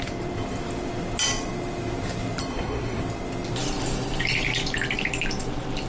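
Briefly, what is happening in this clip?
Hands squeezing water out of steamed cabbage: wet squishing, with water dripping and trickling into a bowl.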